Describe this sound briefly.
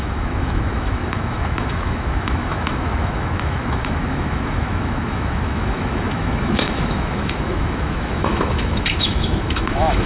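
Tennis on an outdoor hard court.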